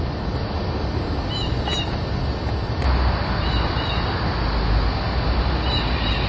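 A bird chirping short double notes three times, about two seconds apart, over a steady background hiss and low rumble.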